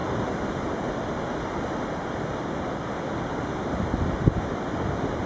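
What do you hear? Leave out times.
A river in flood rushing past: a steady, even noise of fast, churning floodwater.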